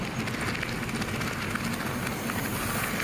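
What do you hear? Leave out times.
American Flyer S-gauge toy steam locomotives running on metal sectional track, a steady rumble and clatter of wheels and motors over rail joints and a crossover.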